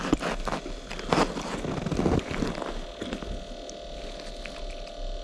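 Jacket fabric rustling and brushing close to the microphone, with small handling clicks, while a freshly caught small walleye is held by the lure and unhooked. The rustling is busiest in the first three seconds and quieter after that.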